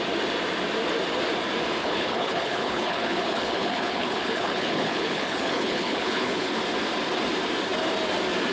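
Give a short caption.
Single-disc rotary floor machine running steadily on carpet, its motor and spinning pad giving a constant mechanical hum and rush.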